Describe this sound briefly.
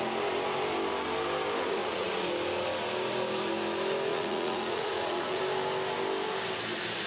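Jeep Grand Cherokee SRT8's 6.1-litre Hemi V8 pulling under load on a chassis dynamometer.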